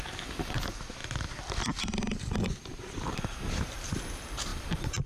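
Footsteps crunching and scuffing through dry leaf litter on a steep climb: an uneven run of crackles and knocks. A brief voice sounds about two seconds in.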